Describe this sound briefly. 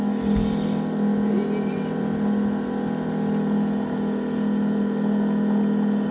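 Steady hum of a small engine running at an even speed.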